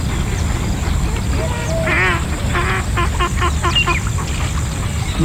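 An animal calling, a little over one and a half seconds in: one drawn-out call, then a quick run of about six short calls, over a low steady rumble.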